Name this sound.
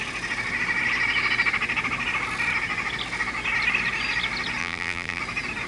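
frog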